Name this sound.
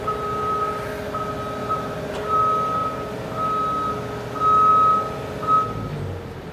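reversing alarm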